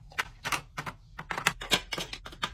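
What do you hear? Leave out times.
Plastic cosmetic packaging (blush and bronzer sticks, small compacts) clicking and clacking as it is set down and arranged in clear acrylic organizer trays: many small sharp taps in quick, irregular succession.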